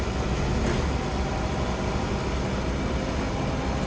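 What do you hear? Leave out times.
Scania OmniCity double-decker bus running at speed, heard from inside the passenger saloon: its 9-litre five-cylinder diesel engine and road rumble.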